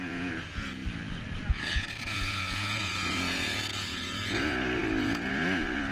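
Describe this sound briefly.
Onboard sound of a Honda CRF250R four-stroke motocross bike racing: the engine revs up and down over and over as the rider accelerates, shifts and backs off for the turns, with sudden drops when the throttle closes and a few sharp knocks.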